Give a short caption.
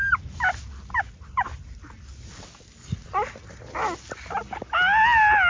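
High-pitched dog whines and squeals during whelping.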